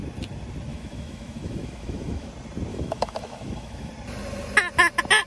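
A rubber chicken toy squeaking in quick repeated squeals, about three a second, starting about four and a half seconds in and loudest of all. Before that there is a low steady rumble of a car, with one brief click.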